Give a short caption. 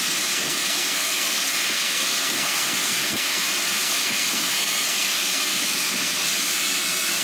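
Flying Scotsman, an LNER A3 Pacific steam locomotive, blowing off steam at platform level as it prepares to leave: a loud, steady hiss of escaping steam.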